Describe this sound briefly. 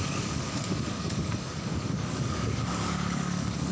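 Motorcycle and scooter traffic running close by, a steady engine hum heard from a bicycle riding along the street, with scattered sharp clicks.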